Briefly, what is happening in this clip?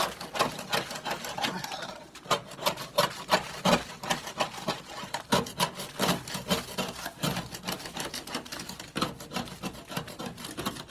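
Hand scraper rasping barnacles and marine growth off a boat's hull in quick, repeated strokes.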